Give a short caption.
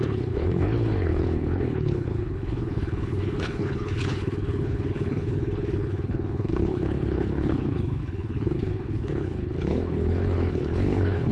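Four-stroke dirt bike engine being ridden along a trail, its revs rising and falling, heard up close from a helmet camera.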